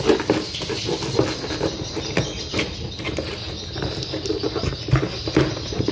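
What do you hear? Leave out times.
Knife slitting the packing tape along a cardboard box's seams: irregular scraping, crackling and tapping of blade on tape and cardboard.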